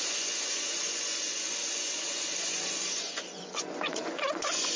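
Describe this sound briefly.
Power tool cutting the ends off a steel headlight bar.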